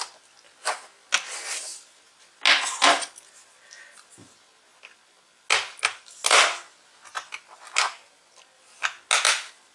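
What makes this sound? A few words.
laptop case clips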